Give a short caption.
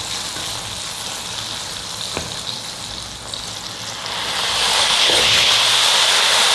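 Garlic cloves, shallots and green chillies sizzling in hot oil in a stone kadai, with a steady crackle of small pops.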